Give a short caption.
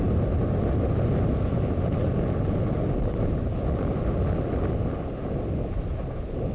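Wind buffeting the microphone of a mountain bike being ridden, a steady rough rush mixed with the bike's rolling noise on the trail.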